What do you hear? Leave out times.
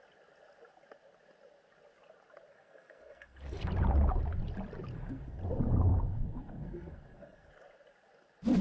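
Muffled water sound heard through a submerged camera.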